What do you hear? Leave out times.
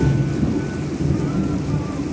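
Heavy rain pouring down and splashing off the edge of an awning, a loud, steady downpour with a low rumble beneath it.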